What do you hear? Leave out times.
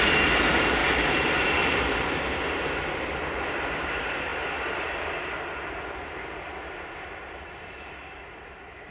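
High-speed electric trains passing at speed, in three takes.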